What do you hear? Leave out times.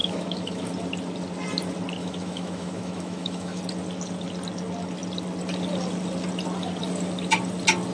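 Maggi-noodle-coated vadas deep-frying in a large kadai of hot oil: a steady sizzle and bubbling, with a steady low hum underneath.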